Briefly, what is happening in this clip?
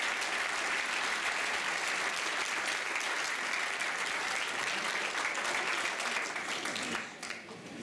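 Audience applauding.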